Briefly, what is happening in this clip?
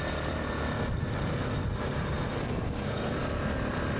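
Yamaha Grizzly 660 ATV's single-cylinder engine running steadily at cruising speed under way.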